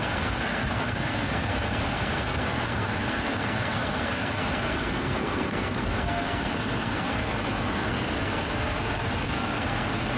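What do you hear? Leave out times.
Steady rush of a 2021 Honda Passport's climate-control fan heard inside the cabin.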